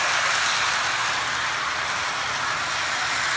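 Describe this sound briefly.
Lionel New York Central model train set running on its track.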